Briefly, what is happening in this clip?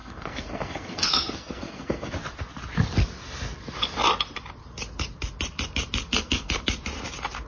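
A heat gun's blower runs steadily with a hum.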